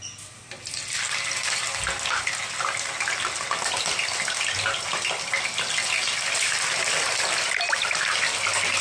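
Whole scad being laid into hot cooking oil in a nonstick frying pan: the oil starts to sizzle and spatter about a second in and keeps crackling steadily, with a louder burst of crackles near the end.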